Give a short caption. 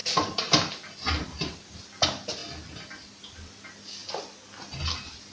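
Irregular knocks and clinks of a steel tyre bar working a tyre bead around the wheel rim on a homemade manual tyre changer, with a few dull thuds among them.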